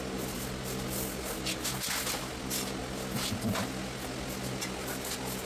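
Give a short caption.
Steady low mechanical hum in a room.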